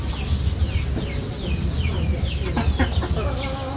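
Birds chirping: rapid short high calls, each falling in pitch, several a second, over a steady low rumble.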